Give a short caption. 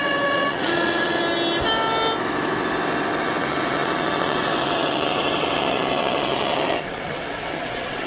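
Sound module of an RC scale Swiss postbus playing its three-tone post horn: a short tune of held notes, middle, high, low.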